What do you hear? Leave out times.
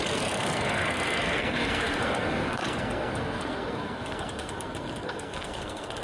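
A loaded touring bicycle's freewheel ticking rapidly as the bike is pushed along on foot, with footsteps and a few sharp knocks on the paving.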